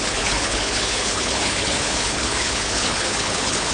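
Steady fizzing and splashing of air bubbles rising through a large aquarium from its aeration, with a low steady hum underneath.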